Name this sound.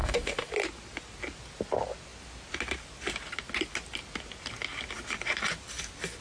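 bottle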